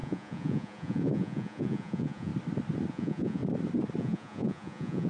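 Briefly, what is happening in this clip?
Phone microphone handling noise: irregular rubbing and low bumps as the phone is moved about and handled.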